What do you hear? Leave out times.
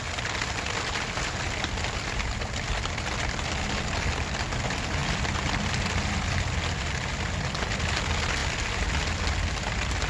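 Steady rain falling, an even hiss throughout.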